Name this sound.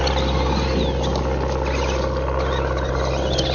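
RC truck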